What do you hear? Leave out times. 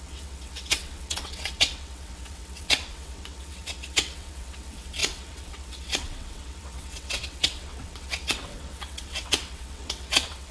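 A small hand knife cutting and paring a strip of cane for a clarinet reed.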